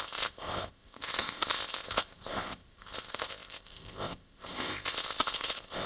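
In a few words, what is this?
slime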